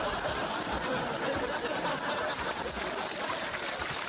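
Studio audience laughing and clapping: a dense, steady crowd noise.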